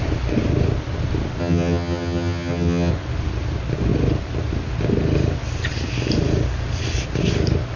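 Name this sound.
cat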